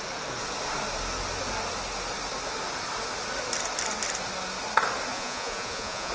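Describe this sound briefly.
Steady hiss of escaping steam from a standing steam locomotive.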